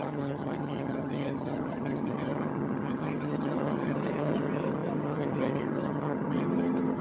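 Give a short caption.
Engines of Grand Prix class inboard racing hydroplanes droning across the lake as the boats run the course.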